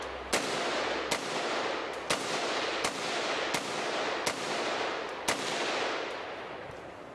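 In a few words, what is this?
rifle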